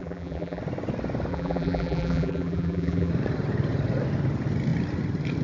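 A small engine running steadily with a rapid, even pulse, amid street noise.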